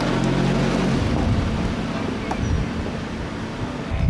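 A car driving away: a low engine hum and tyre noise in the first second, then a rumble that fades steadily as it recedes.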